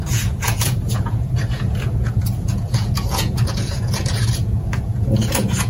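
Scissors snipping through construction paper in a quick, irregular run of short cuts.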